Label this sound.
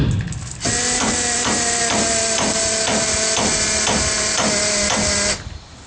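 pneumatic tool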